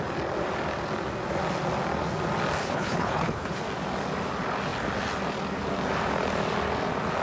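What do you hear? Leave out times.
Light helicopter flying close by, its rotor and engine running steadily and loudly.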